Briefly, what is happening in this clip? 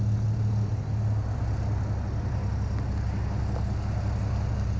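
Diesel engine of a Cat 279D compact track loader running steadily under work.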